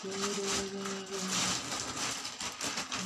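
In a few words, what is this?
plastic bag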